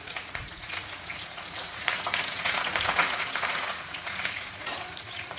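Chopped onions sizzling in hot oil in an aluminium kadhai, a steady frying hiss with many small pops.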